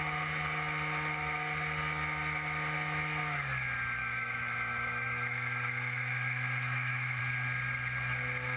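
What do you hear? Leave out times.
Brushless electric motor and propeller of an RC plane running under power, a loud steady whine.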